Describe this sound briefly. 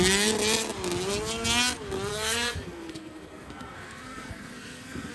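Vintage racing snowmobiles, several engines at once, revving up and falling back over and over as the sleds work around the course.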